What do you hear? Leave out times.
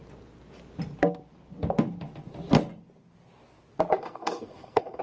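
A series of irregular knocks and thumps on a hard surface, some with a short ringing tone, coming in clusters with quiet gaps between.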